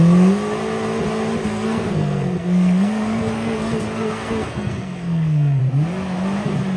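Maruti Suzuki Gypsy engine revving hard while the 4x4 is stuck and straining to climb a muddy slope. The revs climb, hold, sag and climb again several times, falling away near the end.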